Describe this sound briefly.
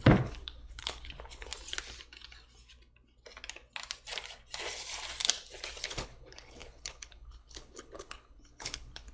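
Clear plastic bag crinkling and rustling as it is handled, with scattered sharp clicks and taps.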